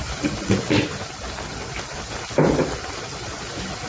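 Szechuan chilli sauce sizzling in oil in a pan, a steady hiss. There are two short knocks, about a second in and again about two and a half seconds in.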